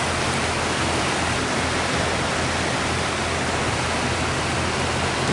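Steady rushing of water in the wake and wind over a moving boat, with a low steady engine drone underneath.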